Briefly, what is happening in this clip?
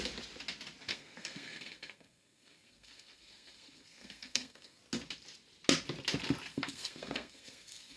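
Camera handling noise: rustling and scattered knocks as the camera is moved about and rubs against clothing.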